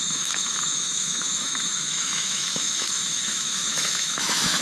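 A payara fish sizzling as it roasts over a wood fire, with scattered crackles and pops that come more often near the end, over a steady high chorus of night insects.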